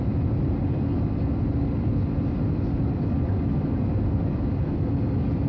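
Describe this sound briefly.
Airbus A320 cabin noise during the climb after takeoff: the jet engines and airflow make a loud, steady rumble with a constant hum running through it, heard from inside the cabin over the wing.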